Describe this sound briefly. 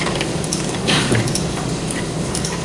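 Laptop keyboard typing: a few irregular key taps and clicks, spaced out rather than in a fast run, over the hum of a classroom.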